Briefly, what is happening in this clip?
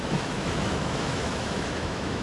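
Sea surf breaking and washing over a rocky shore.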